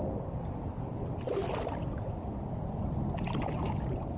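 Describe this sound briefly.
Splashing and sloshing in shallow creek water as a hooked common carp is handled and lifted by hand.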